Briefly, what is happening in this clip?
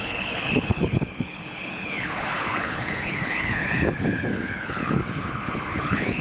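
JLG 1255 telehandler running while its hydraulics work the stabilizers and telescope the boom out.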